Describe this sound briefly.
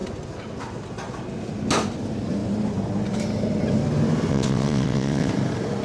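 Steel tyre levers and a metal tyre-changing stand clanking against a spoked motorcycle rim as a knobby tyre is levered over the bead.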